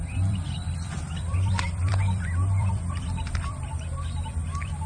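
Outdoor ambience: scattered short bird chirps over a steady high hiss and a low rumble that swells and fades, with a few sharp clicks.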